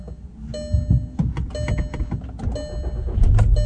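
Dashboard warning chime of a 2013 VW Jetta, one pitched tone repeating about once a second, over low engine rumble at idle. The chime sounds with the EPC and check-engine warning lights lit after a throttle body replacement. A louder low rumble comes a little after three seconds in.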